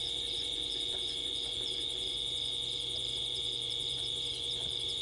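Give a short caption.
Steady high-pitched chorus of night insects: a continuous trilling with a faster pulsing chirr above it, with a few faint snaps now and then.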